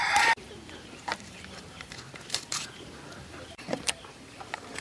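A rooster's crow ends about half a second in. After it come short, scattered scraping clicks as a climbing perch is scaled against the blade of a bonti.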